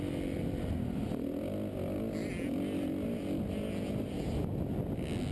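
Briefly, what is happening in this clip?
Onboard sound of a 450-class motocross bike being raced: a loud engine revving up and dropping back again and again as the rider works the throttle and gears.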